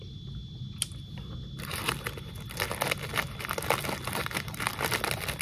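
Packaging crinkling and rustling as crackers are handled, in dense irregular crackles from about one and a half seconds in, after a single click about half a second in.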